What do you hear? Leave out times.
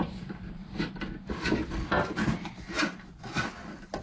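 A screwdriver scraping and rubbing around the rim of a metal paint can as the lid is pried off.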